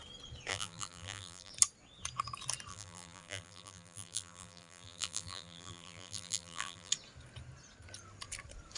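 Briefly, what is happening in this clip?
Two people chewing mouthfuls of papaya salad and raw leafy vegetables, with short crunches and clicks. Birds chirp now and then in the background.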